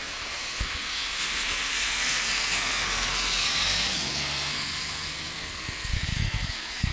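A car driving past on the rain-soaked road, its tyres hissing through standing water, the sound swelling and fading over a few seconds, over the steady hiss of heavy rain. Several low thumps follow near the end.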